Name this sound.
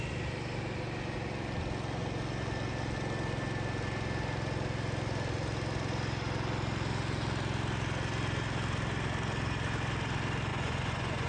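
garden tractor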